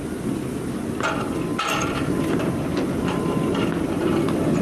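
Narrow-gauge locomotive turntable being pushed round by hand with a steam locomotive on it: a steady low rumble as it turns, with two sharp metallic clanks about a second and two seconds in and a few lighter ticks after.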